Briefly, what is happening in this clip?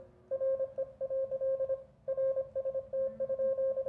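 Morse code (CW) tones from a Weber Soda Pop transceiver during a two-way exchange.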